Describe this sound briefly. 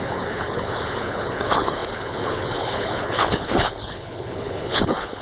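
Tow truck engine running steadily with a constant low hum, muffled through a phone carried in a shirt pocket.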